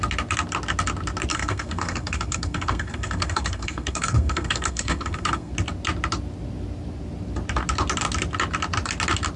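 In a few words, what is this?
mechanical keyboard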